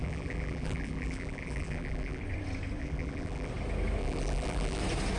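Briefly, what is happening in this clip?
Street traffic.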